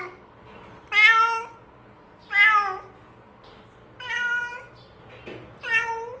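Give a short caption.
Domestic cat meowing over and over.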